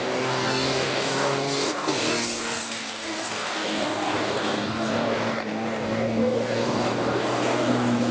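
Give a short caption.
Racing trucks' diesel engines running at speed along the circuit, their notes rising and falling as they accelerate and pass.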